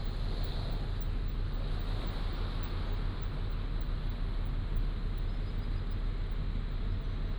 清水溼地, Nangan Township - Standing on the bridge
Standing on the bridge, Sound tide